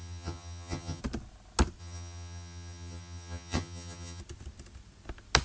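Computer keyboard keystrokes as terminal commands are typed: a dozen or so separate key clicks at an uneven pace. A louder keystroke comes about one and a half seconds in, then a pause of nearly two seconds before a few more keys near the end.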